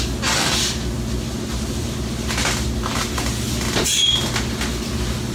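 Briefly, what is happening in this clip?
Oven door of an electric range being pulled open.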